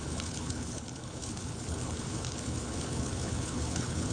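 Chopped onions and garlic sizzling steadily in olive oil in a stainless saucepan, with scattered light crackles: the aromatics sweating down as the base for a rice pilaf.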